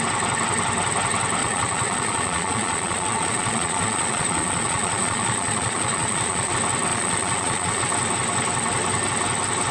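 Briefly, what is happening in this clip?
Hitachi hydraulic excavator's diesel engine running steadily at idle, with a hiss and a constant thin high whine over it.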